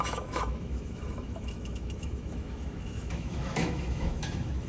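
Small metallic clinks and handling of a screw-in basking bulb and its metal dome reflector lamp. A single knock comes a little before the end, as the lamp goes onto the terrarium's mesh screen lid.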